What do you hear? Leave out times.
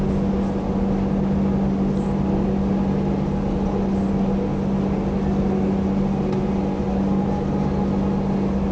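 Steady low mechanical hum from a running appliance, with a few faint soft ticks.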